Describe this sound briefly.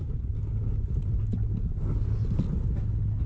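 Steady low rumble of wind and sea on the microphone at the water's edge.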